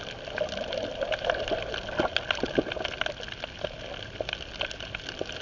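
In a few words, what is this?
underwater water noise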